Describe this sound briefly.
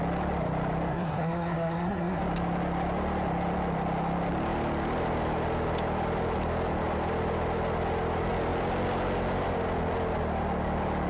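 Enduro motorcycle converted to a snowbike with an Impersled 3000 Pro track kit, its engine running steadily under load while the track churns through snow; the engine note wavers slightly now and then.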